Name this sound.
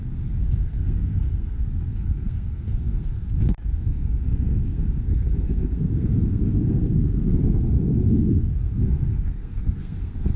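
wind noise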